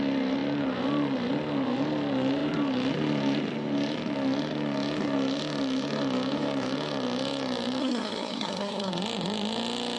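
Ford diesel pickup truck's engine running at full throttle while pulling a weight sled, its pitch wavering up and down about twice a second as the truck bogs under the load. Near the end the revs sag and then fall away sharply as the truck comes to a stop at the end of its pull.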